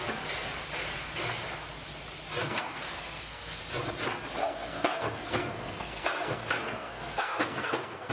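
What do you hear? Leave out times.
SY class 2-8-2 steam locomotive labouring on a grade with a heavy loaded coal train: a fast run of exhaust chuffs over hissing steam, the sound of a locomotive struggling for grip with its driving wheels slipping.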